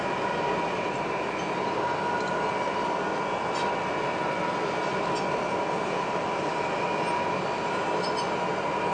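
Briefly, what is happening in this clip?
Metal lathe running steadily with a high whine while a home-made roller presses against a spinning 2 mm sheet-steel disc, spin-forming it over a mandrel.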